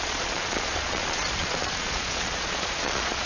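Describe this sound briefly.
Steady heavy rainfall, an even hiss of many drops.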